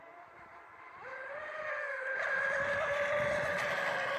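Fast electric radio-controlled model racing boat running flat out: a steady high-pitched motor whine that swells as the boat nears and passes close, with the hiss of its spray underneath.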